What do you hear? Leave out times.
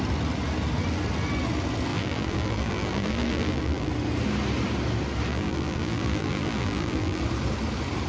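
Monster truck engine running loud and steady.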